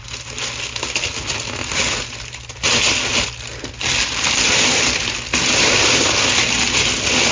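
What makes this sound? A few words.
foil balloon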